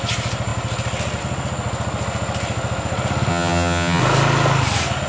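A motorcycle engine idling with a steady, rapid putter, revving up and getting louder about two and a half to four and a half seconds in before settling back to idle. A few light clicks are heard on top.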